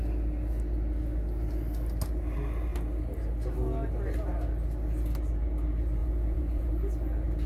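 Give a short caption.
Interior of an InterCity 125 (HST) passenger coach as the train moves off from a station and gathers speed: a steady low rumble with a constant hum underneath.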